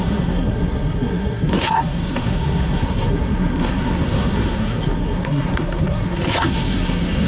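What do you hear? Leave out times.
Electric power window motors of a 1996 Buick Roadmaster Estate wagon running as the windows go up and down.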